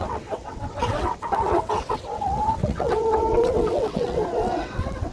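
Flock of domestic chickens clucking, with many short overlapping calls.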